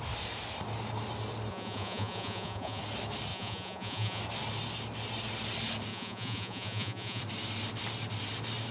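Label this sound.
cloth rubbing wood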